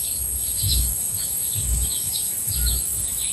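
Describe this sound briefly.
Birds chirping over a steady high-pitched buzz.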